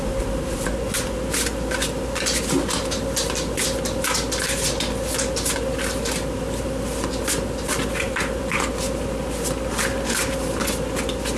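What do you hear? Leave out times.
A tarot deck being shuffled overhand by hand: cards dropping and tapping onto the pile in quick, irregular clicks, over a faint steady hum.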